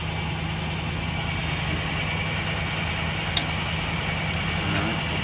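Bucket truck's engine idling steadily, a low even drone. A single short click sounds about three and a half seconds in.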